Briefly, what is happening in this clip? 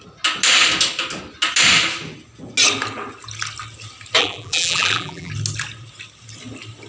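Metal spatula scraping and clanking against a metal wok while fern shoots, tofu and tempeh are turned over in coconut milk, with wet sloshing.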